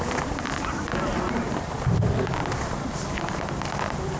local football match under light rain on a cold Sunday afternoon. nearly nobody is watching. Drops of rain from the tennis camp marquee